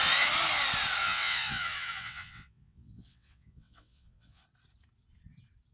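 Corded electric drill boring through a PVC pipe, its whining motor shifting up and down in pitch, then stopping a little past two seconds in. Faint scattered clicks follow.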